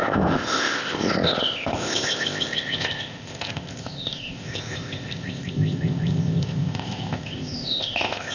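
A songbird sings the same phrase three times, a few seconds apart: a quick falling whistle followed by a fast, even trill. A faint steady low hum runs underneath, and a rumbling thump comes in the first two seconds.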